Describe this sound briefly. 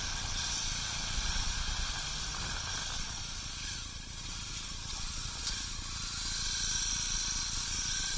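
A motorcycle riding along a wet dirt road, heard from on the bike: wind rushing and buffeting over the microphone, a hiss over a low, uneven rumble from the engine and tyres.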